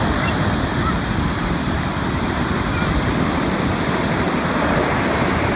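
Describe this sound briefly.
Ocean surf breaking on a sandy beach.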